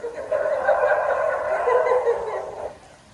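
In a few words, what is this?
voices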